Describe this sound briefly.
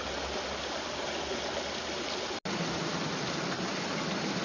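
Meltwater of a small mountain stream running and splashing over rocks among melting ice, a steady rush of water.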